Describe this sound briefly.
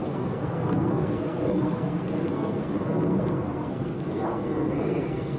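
Birds chirping now and then over a steady low rumble of outdoor background noise.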